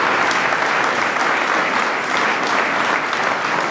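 A large crowd of people applauding, steady, sustained clapping.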